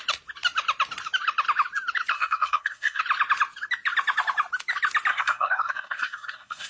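A partridge calling: a fast run of chattering, chuckling notes, about ten a second, that goes on for about seven seconds and then breaks off into a few scattered notes near the end.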